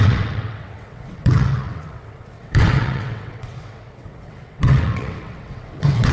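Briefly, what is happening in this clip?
Basketball bouncing on a hardwood gym floor, each bounce echoing in the hall.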